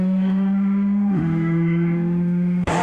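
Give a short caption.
Turbocharged four-cylinder rally car engines revving hard through corners in quick cuts, the pitch rising and falling with the throttle over tyre and road noise.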